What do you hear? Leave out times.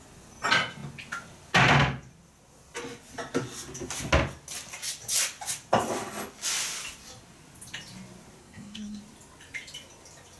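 Kitchenware clinking and knocking at the counter, with a few short bursts of running water while water is measured out for the cupcake batter.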